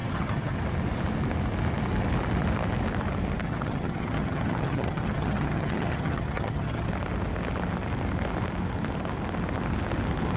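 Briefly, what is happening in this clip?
Steady hiss of rain.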